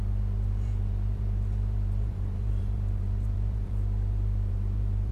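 Steady low hum, with a few faint light ticks.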